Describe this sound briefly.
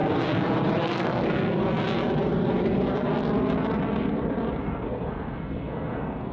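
A CF-18 Hornet fighter's twin General Electric F404 turbofans give a loud jet roar as it manoeuvres.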